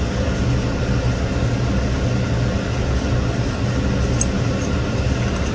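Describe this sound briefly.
A steady low rumbling hum of background machinery, with a couple of faint small clicks of metal knife parts being handled.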